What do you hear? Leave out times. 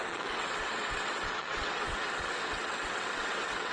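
Milling machine running a roughing end mill through a metal workpiece.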